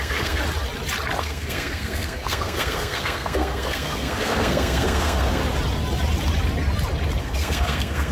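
Small waves lapping and trickling at the sandy shoreline, over a steady low rumble.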